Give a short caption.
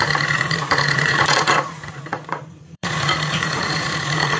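Electric hand mixer running steadily, its twin beaters whipping chilled cream in a glass dish, with scattered light clicks.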